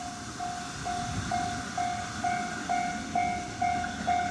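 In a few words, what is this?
level crossing, train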